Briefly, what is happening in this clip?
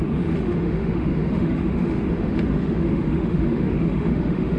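Steady low rumble of a jet airliner's engines heard inside the cabin while the plane taxis, with a few faint ticks.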